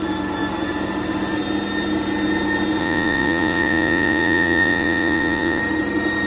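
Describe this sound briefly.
Electric meat grinder running steadily with a motor whine, grinding cubed venison and pork; its pitch wavers slightly now and then as meat is pushed down the throat with the plastic stomper.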